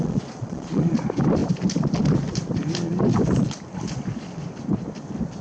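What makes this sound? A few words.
wind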